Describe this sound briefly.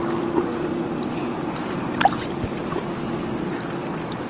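Gentle water lapping and trickling around a shallow-water skiff and its push pole, with a few soft drips, over a faint steady hum.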